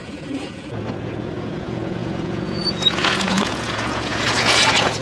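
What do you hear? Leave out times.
Car tyre crushing objects: a sharp crack as plastic disposable lighters burst under the wheel.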